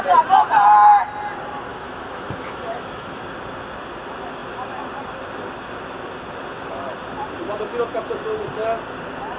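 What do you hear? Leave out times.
Shouted calls from players and coaches on a football pitch over a steady background rush.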